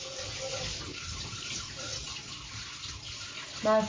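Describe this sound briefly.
A steady hiss.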